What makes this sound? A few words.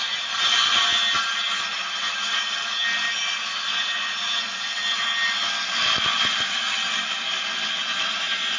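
table saw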